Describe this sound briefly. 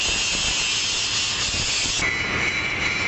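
Handheld angle grinder grinding steel, running loud and steady, its sound shifting a few times as the disc bears on the work.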